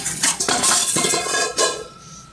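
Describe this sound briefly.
Metal clinking and clattering from a rice cooker's stainless-steel body and inner parts being handled while the thermostat spring is worked loose. A few light clicks come first.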